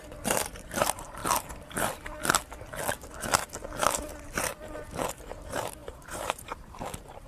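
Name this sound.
chewing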